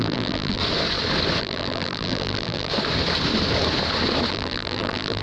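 Steady rushing of water and wind from a boat moving through the sea, with dolphins riding alongside the hull.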